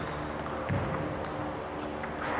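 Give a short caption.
Table tennis rally: the ball clicking sharply off the bats and the table in an irregular series, with a few louder scuffing surges among the hits, over a steady hum.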